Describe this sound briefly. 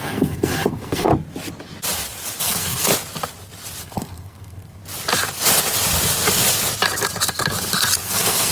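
A microfiber cloth rubbing over a car's plastic interior trim, along with a plastic bag being handled, crinkling and rustling, and scattered small knocks and clicks.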